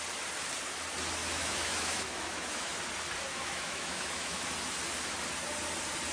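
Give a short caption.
Artificial rain shower in an indoor tropical exhibit: a steady hiss of water pouring down onto foliage and ground, over a low steady hum.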